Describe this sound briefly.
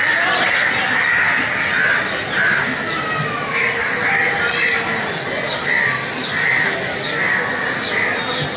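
A chorus of birds calling.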